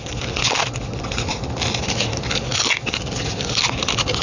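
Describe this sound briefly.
A corgi crunching and chewing hard, brittle food, in irregular clusters of sharp crunches with short pauses between.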